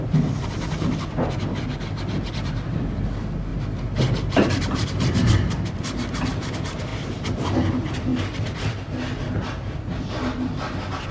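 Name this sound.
paintbrush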